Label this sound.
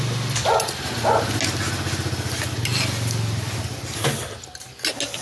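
vehicle engine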